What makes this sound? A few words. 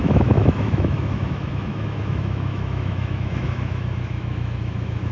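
wind noise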